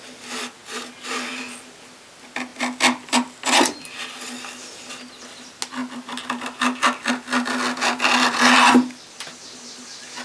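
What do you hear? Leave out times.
Small metal skiving tool shaving thin curls off the edge of a piece of leather on a wooden bench: several bursts of quick scraping strokes with short pauses between.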